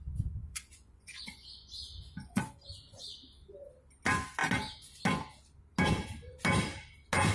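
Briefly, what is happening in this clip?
Hammer blows on a steel truck brake shoe as a new brake lining is riveted on, each strike clanking with a short metallic ring.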